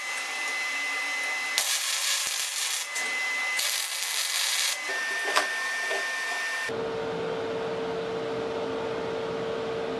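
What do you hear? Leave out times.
MIG welder arc welding a bolt into a steel plate.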